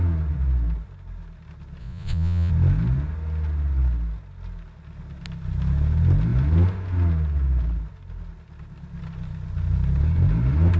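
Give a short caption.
Peugeot 206 S16's 2.0-litre 16-valve four-cylinder engine, heard from inside the car, revved again and again.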